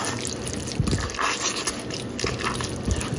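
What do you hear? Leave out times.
A spoon stirring thick, cheesy macaroni in a stainless-steel pot: irregular soft wet squelches with a few light knocks.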